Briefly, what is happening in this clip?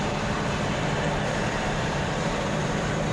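Steady low hum and hiss of building ventilation or air conditioning, unchanging throughout.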